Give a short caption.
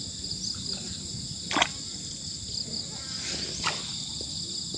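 Steady high-pitched chorus of insects chirping, likely crickets.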